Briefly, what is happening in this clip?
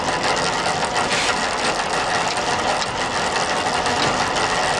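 Truck-mounted manure spreader running empty, its chain-driven rear beaters turning with a steady mechanical clatter and rattle over the truck's running engine.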